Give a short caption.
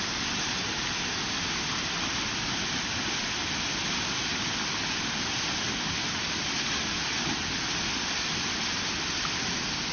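Waterfall pouring into a river pool.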